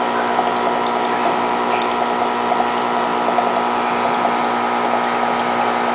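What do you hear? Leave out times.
Aquarium pump running with a steady hum, with water bubbling and faint scattered ticks.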